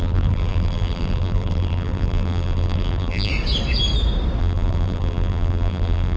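Birds chirping in short high calls, with a quick flurry of chirps about three and a half seconds in, over a steady low rumble.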